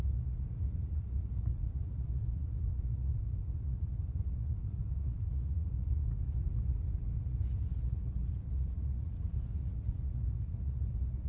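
Car cabin rumble: a steady low drone of engine, road and wind noise, heard from inside the car through a partly lowered side window. A few faint crackles come about seven and a half seconds in.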